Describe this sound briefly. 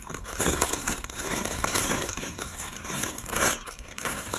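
Crinkly nylon cat play tunnel rustling as a cat moves about inside it.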